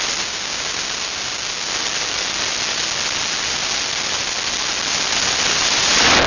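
Loud, steady rushing roar picked up by a camera riding on a model rocket as it lifts off on an Aerotech H148R motor and climbs. The noise swells about six seconds in, then dies away quickly near the end.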